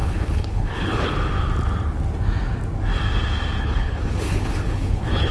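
A person taking several deep breaths in and out through the nose, about four in all, over a steady low room hum; no joint crack is heard.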